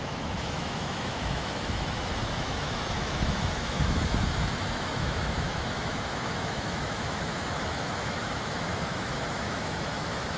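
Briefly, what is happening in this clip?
Rain-swollen creek rushing down a rocky channel in a steady whitewater cascade, running far higher than normal after rain and snow.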